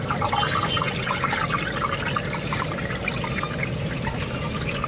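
Mirchi bajji, batter-coated green chillies, deep-frying in a large kadai of hot oil: a steady sizzle with dense, fine crackling.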